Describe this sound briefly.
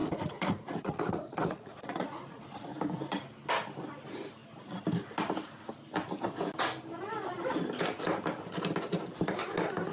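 Woodworking shop sounds in several parts: a steady machine hum.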